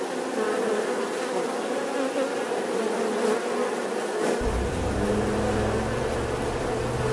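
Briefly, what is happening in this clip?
Many honeybees buzzing in a steady, continuous hum.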